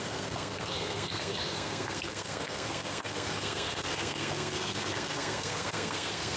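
Slices of alu vadi (colocasia leaf rolls) deep-frying in hot oil in a kadhai: a steady sizzle with many small crackling pops, getting a little louder after a couple of seconds as more slices go in.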